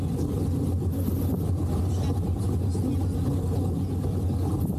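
Boat engine running steadily, a constant low drone with no change in pitch.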